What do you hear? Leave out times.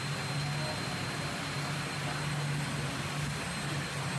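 Steady roar of hawker-stall kitchen equipment, with a low hum that comes and goes and a faint high whine.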